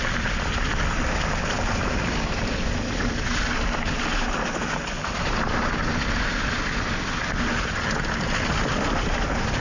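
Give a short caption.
Electric mountain bike riding fast downhill on a leaf-covered dirt trail: a steady rush of wind noise on the microphone over the rolling noise of the tyres.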